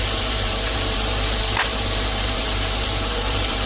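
Oil sizzling steadily in a pot where ginger-garlic paste and green chilli paste are frying, as an even hiss. A single sharp click a little under two seconds in.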